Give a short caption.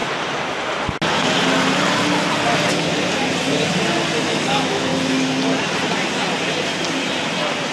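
Busy city street ambience.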